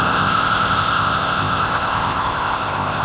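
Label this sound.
diesel locomotive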